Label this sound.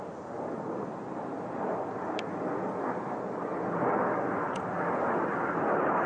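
jet engine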